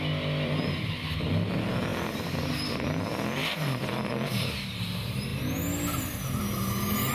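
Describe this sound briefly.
Drag-racing pickup trucks' engines revving hard, the pitch climbing again and again as they launch and pull away.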